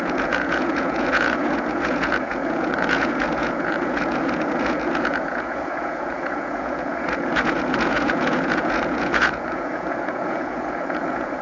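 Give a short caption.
Steady rolling noise of a road bicycle riding in a group, picked up by a camera mounted on the bike: wind on the microphone and tyre and road rumble.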